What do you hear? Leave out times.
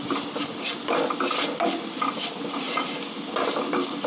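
Wooden spatula scraping and stirring diced onion, garlic and carrot through flour in a frying pan, over a steady sizzle of frying. The flour is being toasted with the vegetables to thicken a sauce.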